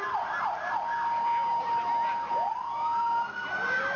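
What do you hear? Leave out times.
Several emergency-vehicle sirens sounding together in fast yelping sweeps.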